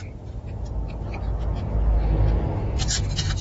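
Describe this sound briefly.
Light clicks, scratches and taps of small screws and 3D-printed plastic parts being handled and tightened with a hex key during hand assembly.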